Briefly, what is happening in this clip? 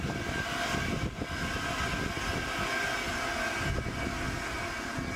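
SKR-2 twin-blade edge trimming saw, its two 450 mm circular blades driven by electric motors, running and cutting the edges off boards fed through it: a steady motor whine over a continuous rumbling sawing noise.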